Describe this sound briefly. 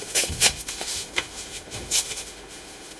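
Paper being torn and handled by hand.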